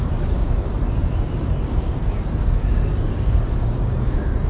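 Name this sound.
insects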